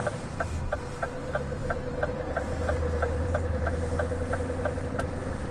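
Scania truck's cab indicator ticking about three times a second and stopping about five seconds in, over the low drone of the diesel engine. The drone grows stronger about half a second in.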